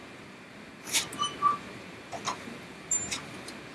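Handling noise from a headset microphone being fitted on: a few close clicks and rubs, with two short tones about a second in and a thin high squeak near three seconds.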